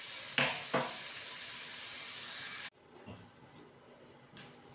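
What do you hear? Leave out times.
Steel spoon stirring chickpeas in an aluminium pressure-cooker pot over a steady frying sizzle, with repeated clinks and scrapes of the spoon against the pot.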